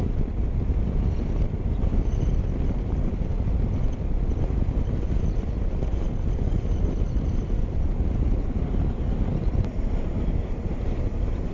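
Steady wind rush on the microphone of a Hero Xpulse 200 4V motorcycle being ridden, mixed with the bike's running noise.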